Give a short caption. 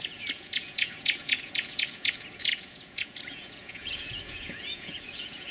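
Steady high-pitched drone of insects, crickets or cicadas.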